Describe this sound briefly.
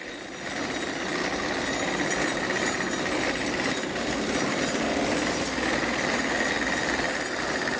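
Horse-drawn sickle-bar mowing machine cutting grass: the cutter bar's knives and drive gearing chatter steadily and rapidly.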